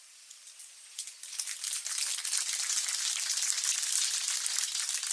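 Crowd applauding, a dense crackle of many hand claps starting about a second in, thinned and harsh from heavy high-pass filtering of the recording.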